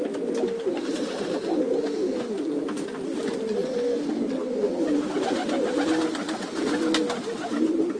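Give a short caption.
A flock of domestic pigeons cooing together, many low coos overlapping without a break.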